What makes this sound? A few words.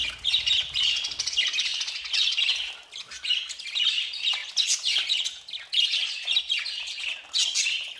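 budgerigar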